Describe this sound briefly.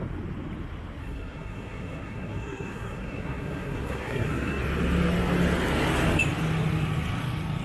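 Street traffic: motorcycles, motor tricycles and cars running past, swelling as each one passes, with a short horn toot.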